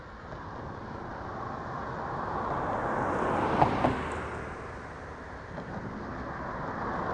berlin, teltower damm: knesebeckbrücke - borderline: knesebeck bridge
cars passing over a bump
the bridge was closed 1961-1990; reopened to traffic in june 1990 after the fall of the berlin wall
borderline: october 1, 2011